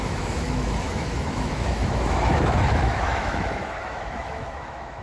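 High Speed Train (InterCity 125) passing close beneath at speed: the rumble of its coaches rises to a peak about three seconds in, then fades as it runs away down the line.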